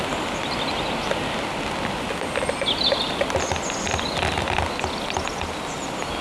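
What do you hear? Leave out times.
Outdoor coastal ambience on a camera microphone.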